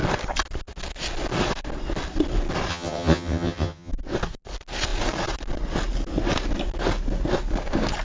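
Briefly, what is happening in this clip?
Loud, close-miked crunching and chewing of soft, snow-like ice eaten by the spoonful: a dense, continuous crackle.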